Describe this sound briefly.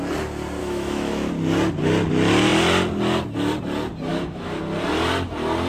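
Off-road buggy's engine revving hard through a tire-smoking burnout, its pitch climbing and falling again and again, over the hiss and squeal of spinning tires.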